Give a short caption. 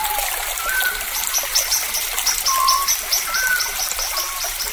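Steady trickle of running water, with small birds chirping now and then.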